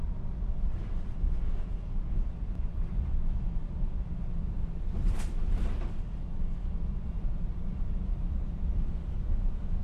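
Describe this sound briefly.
Steady low drone inside a MAN NL243 CNG low-floor city bus under way: its compressed-natural-gas engine and drivetrain running, with road and tyre noise.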